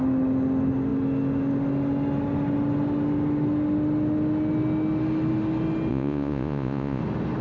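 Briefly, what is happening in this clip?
Lotus Emira's supercharged 3.5-litre V6, heard from inside the cabin at high autobahn speed.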